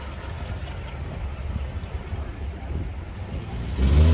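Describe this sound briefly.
1948 Davis Divan three-wheelers running at low speed as they roll up to line up, a steady low engine rumble.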